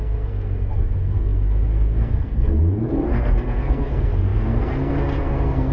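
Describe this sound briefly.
Turbocharged 4G63 four-cylinder of a rear-wheel-drive Mitsubishi Eclipse GSX heard from inside the cabin, revving up and down again and again as the car is drifted.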